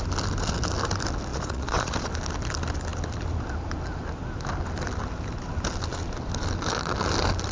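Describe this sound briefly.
Small plastic bag crinkling and rustling as it is handled.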